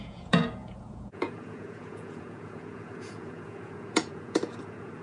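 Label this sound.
cake pan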